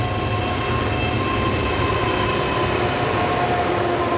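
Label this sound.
diesel train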